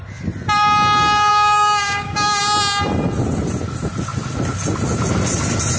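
Diesel locomotive horn sounding about a second in, one blast of about two seconds with a brief dip partway through. It is followed by a rising rumble of train running noise as an oncoming diesel locomotive draws near on the adjacent track.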